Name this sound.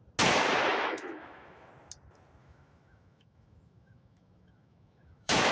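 pistol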